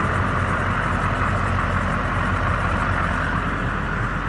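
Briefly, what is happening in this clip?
LBZ Duramax 6.6-litre turbodiesel V8 idling steadily.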